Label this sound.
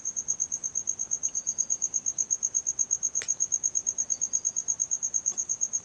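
cricket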